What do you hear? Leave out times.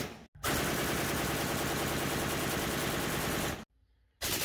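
Full-automatic gunfire from automatic rifles, AK-pattern rifles among them.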